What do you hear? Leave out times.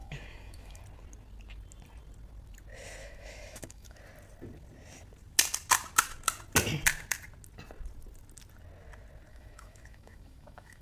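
Crisp panipuri shells being cracked open with the fingers.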